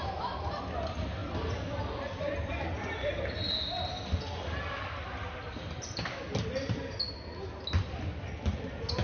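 Basketball bounced on a hardwood gym floor, sharp bounces coming more often in the second half, under the chatter of players and spectators in a large gymnasium.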